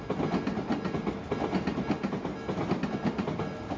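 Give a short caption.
Odakyu Line train running through a level crossing, its wheels clattering over the rail joints, while the crossing's warning bell keeps ringing.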